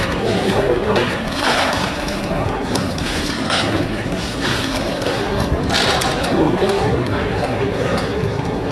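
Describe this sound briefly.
Roulette chips clicking and clattering in irregular bursts as the dealer gathers them off the layout, over a low murmur of voices around the table.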